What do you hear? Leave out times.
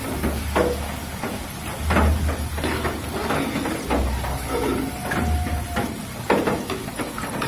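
Steel spatula scraping and clinking against the wok and a metal mesh strainer while fried banana slices are scooped out of hot oil, with irregular clicks, knocks and a few dull bumps over a low sizzle of frying oil.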